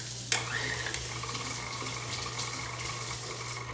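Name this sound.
water tap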